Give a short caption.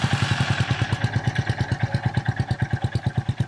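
Honda GB350's air-cooled single-cylinder engine idling.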